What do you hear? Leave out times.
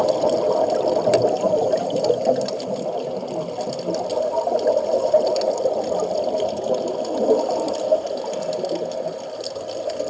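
Underwater bubbling from scuba divers' exhaled air, heard muffled through the camera housing as a steady, irregular bubbling and rushing.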